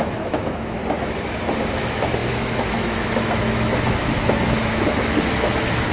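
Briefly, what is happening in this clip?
Heavy diesel engine of a large crawler excavator idling with a steady low hum, with scattered light clicks and knocks.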